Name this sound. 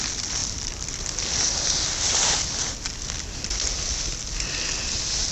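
footsteps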